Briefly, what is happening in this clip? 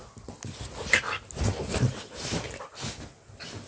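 Two dogs playing on a bed, scuffling on the bedding, with dog breathing and vocal sounds in irregular bursts.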